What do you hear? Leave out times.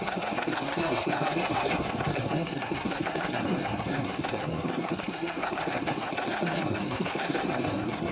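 Small boat engine running steadily at a constant speed, with a rapid, even beat of firing pulses.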